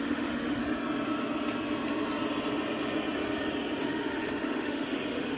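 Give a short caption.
O gauge toy trains running on three-rail track: a steady whirr of motors and wheels with faint clicks of wheels over rail joints.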